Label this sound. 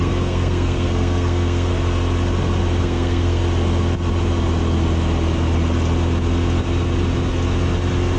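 buggy engine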